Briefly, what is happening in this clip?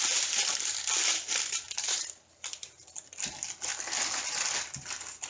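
Thin plastic packaging crinkling as a strip of small plastic bags of diamond painting drills and a clear plastic bag are handled and packed away, in irregular rustles with two short pauses.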